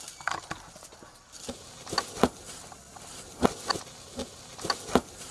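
Footsteps and stamps on hard-packed dirt: about nine sharp, irregular knocks as someone steps quickly back and forth.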